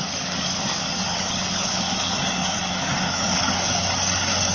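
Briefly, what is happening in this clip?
Corn combine harvester's engine running steadily while it cuts its way along the corn rows. The steady hum grows louder as the machine comes closer.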